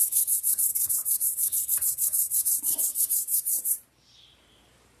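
Scotch-Brite pad scrubbing the driveshaft of a Yamaha 50 hp four-stroke outboard's lower unit in fast, even strokes, about five a second, stopping abruptly about four seconds in. It is cleaning buildup off the shaft so the water pump impeller slides back on easily.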